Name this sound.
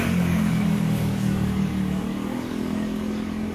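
motorcycle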